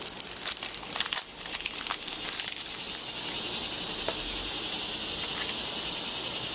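A clear plastic sticker sleeve crinkling and crackling as it is opened and the sticker sheets are slid out, for about four seconds. After that a steady high hiss takes over until the end.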